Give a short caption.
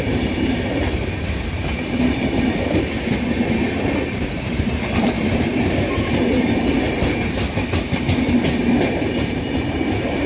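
LHB passenger coaches of an Indian Railways superfast express passing close by at speed, their wheels clattering steadily and rhythmically on the rails.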